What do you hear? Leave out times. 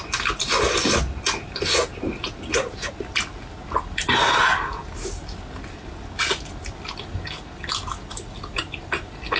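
Close-miked eating: wet chewing and lip smacks on a pan-fried bun.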